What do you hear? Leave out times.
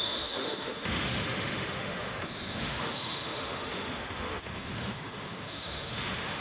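Live basketball play echoing in a large sports hall: the ball bouncing on the court, players moving and calling out.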